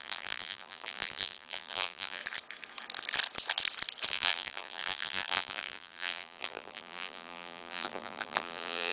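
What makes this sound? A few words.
card pack wrapper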